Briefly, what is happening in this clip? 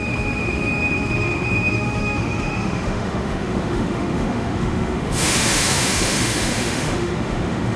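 Hankyu electric train in an underground station.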